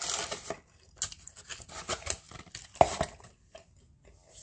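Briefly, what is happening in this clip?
Eating and food-handling noises: rustling and crinkling while a sandwich is handled.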